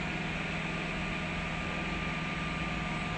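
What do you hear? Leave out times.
S8 S468JP automatic edge banding machine running steadily without a board feeding: an even electric motor hum with several steady whine tones over constant mechanical noise.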